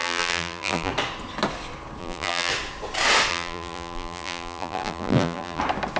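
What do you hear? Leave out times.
Plastic interior trim panel being pried off a VW Transporter's dash side with a plastic pry tool: a few sharp clicks as its hidden plastic clips let go, and several short scraping rasps of the panel against the trim around it.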